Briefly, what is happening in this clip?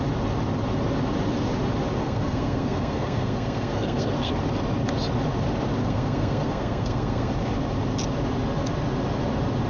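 Steady road and engine noise heard inside the cabin of a 2003 Acura MDX cruising at highway speed: an even, low rumble of tyres and drivetrain.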